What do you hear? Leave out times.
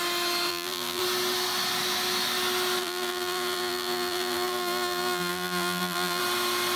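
Table-mounted router spinning a 3/8-inch roundover bit: a steady high motor whine with the rasp of the cutter taking a roundover along the edges of an oak clamp arm.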